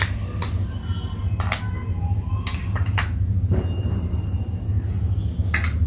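Metal spoon clinking and scraping against a metal serving bowl and plate as gravy is ladled onto rice: several separate sharp clinks, some leaving a brief ring, over a steady low hum.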